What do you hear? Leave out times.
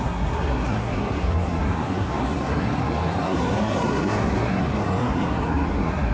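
City street traffic.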